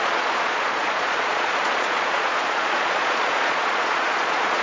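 Heavy rain falling steadily in a downpour, an even hiss with no let-up.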